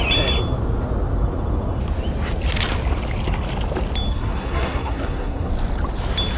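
Wind rumbling on the microphone over lapping water, with a spinning reel cranked briefly at the start. A hooked bullhead catfish splashes at the surface about three seconds in, followed by a few light clicks.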